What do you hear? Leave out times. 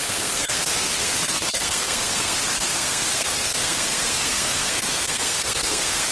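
Steady white noise: an even, unchanging hiss, strongest in the treble.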